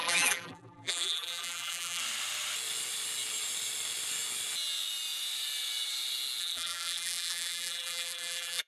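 A cordless impact wrench briefly hammers a bolt tight. About half a second in, a DeWalt angle grinder with a cut-off wheel spins up and cuts steel with a steady whine and hiss, stopping abruptly near the end.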